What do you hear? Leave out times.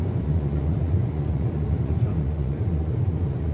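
Steady, low rumble of a jet airliner's cabin noise in flight, unchanging throughout.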